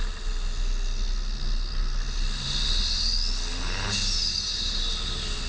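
Land Rover Defender TD5 five-cylinder turbodiesel, with a Storm Tuning Stage 3 remap and an open cone air filter, pulling under way. A high turbo whistle climbs to a peak near three seconds in, then falls away at about four seconds.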